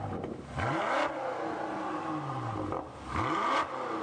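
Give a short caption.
BMW X5 M Competition's twin-turbo V8 revved repeatedly through a Fi Exhaust valvetronic exhaust with its valves open.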